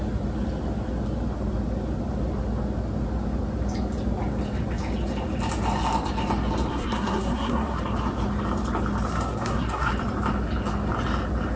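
Hot water poured from a stovetop kettle into a MyJo single-cup coffee maker, a steady liquid stream starting about four and a half seconds in, over a constant low hum.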